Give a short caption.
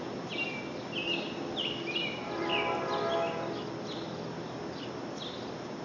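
Distant train horn sounding three long blasts as a diesel-hauled Metro-North train approaches, with birds chirping between them.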